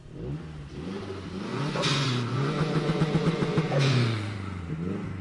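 Mazda 3 MPS's turbocharged 2.3-litre four-cylinder engine revved hard several times, its pitch climbing and falling, loudest in the middle with a long sweep up and back down, then a few shorter blips near the end.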